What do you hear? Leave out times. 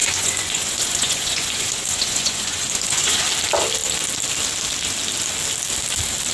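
Egg-dipped chicken kababs shallow-frying in hot oil in a pan: a steady crackling sizzle with fine spitting pops and a few louder knocks.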